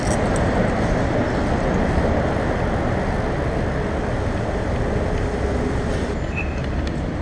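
Steady road-traffic noise under a concrete overpass, mixed with wind rumble on the action camera's microphone. The noise comes up sharply at the start and then holds.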